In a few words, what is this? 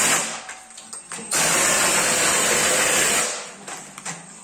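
plaster sprayer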